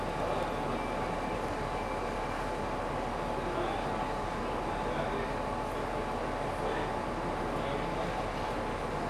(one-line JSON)
{"title": "Train station, Nova Gorica, Slovenia - The sounds on the train station", "date": "2017-06-10 17:25:00", "description": "Waiting for the train to leave the station. But the train never leaves.", "latitude": "45.96", "longitude": "13.64", "altitude": "89", "timezone": "Europe/Ljubljana"}